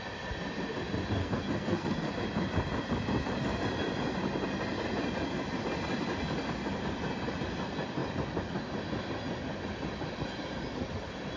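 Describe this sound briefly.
Freight train's tank cars and hopper cars rolling past, steel wheels clicking over the rail joints in a continuous clickety-clack.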